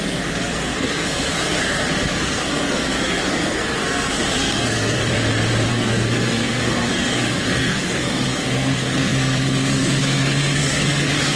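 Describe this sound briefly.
Boeing 777-300ER's GE90 jet engines running on the ground. A low whine rises slowly in pitch and grows louder over most of the stretch.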